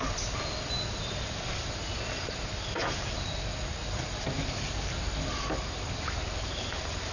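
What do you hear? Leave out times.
Steady high-pitched drone of insects.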